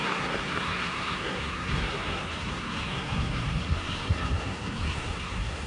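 Wind on the microphone of an open chairlift chair moving uphill: a steady hiss, with an uneven low rumble coming in about one and a half seconds in.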